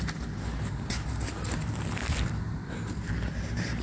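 Footsteps on frozen, snowy ground and the rustle of clothing as a man swings and flings boiling water into −20 °C air, with a few faint knocks.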